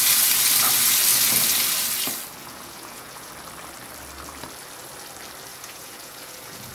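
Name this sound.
frying food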